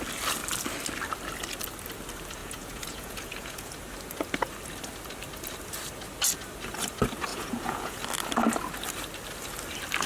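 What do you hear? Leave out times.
Bare hands digging and scooping wet mud from a hole: scattered squelches, wet slaps and small splashes.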